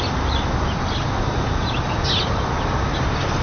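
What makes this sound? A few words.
birds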